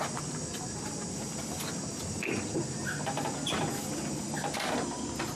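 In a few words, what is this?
monkey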